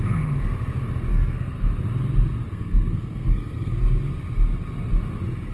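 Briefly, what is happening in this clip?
Motorcycle engines running in moving traffic, picked up by a helmet-mounted camera.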